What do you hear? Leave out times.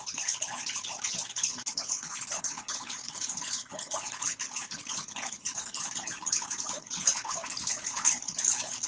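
Cardboard box and paper user manual being handled: faint, irregular rustling and small scrapes and clicks.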